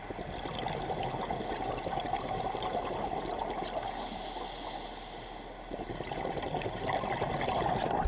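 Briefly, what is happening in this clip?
Scuba divers' regulator exhaust bubbling underwater.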